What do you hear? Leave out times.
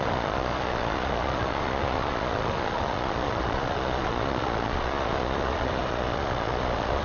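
A passing train: a steady, unbroken rumble of wheels on rail that holds at one level throughout.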